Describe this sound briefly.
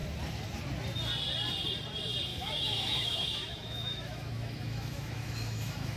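Busy street ambience: crowd chatter over a steady low traffic rumble.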